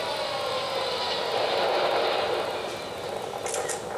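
Jet airliner engine noise from a film soundtrack, heard through a portable DVD player's small speaker: a steady rush that swells about two seconds in and then eases off, with a couple of faint clicks near the end.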